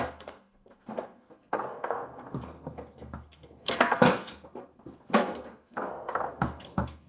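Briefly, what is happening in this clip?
Foosball table in play: the hard ball clacking off the plastic men and the table.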